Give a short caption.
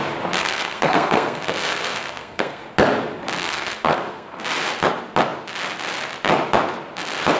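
Lawman firework cake firing its shots in quick succession.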